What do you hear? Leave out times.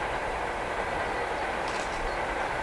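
Loaded freight train rolling away along the track.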